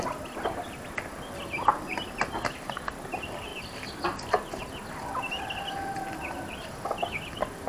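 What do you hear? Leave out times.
Free-range chickens.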